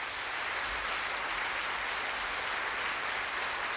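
Audience applauding steadily, a dense sustained clapping that swells in just as a sung duet finishes.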